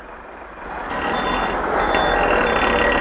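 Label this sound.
reversing alarm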